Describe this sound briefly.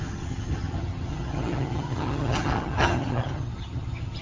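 Container freight train's wagons rolling past on the rails with a steady heavy rumble.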